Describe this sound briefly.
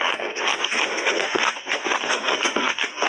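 Close-miked crunching of frozen shaved ice being chewed in big mouthfuls.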